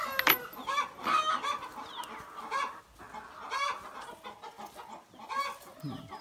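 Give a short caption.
A flock of chickens clucking.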